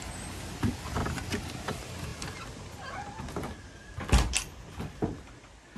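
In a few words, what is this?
footsteps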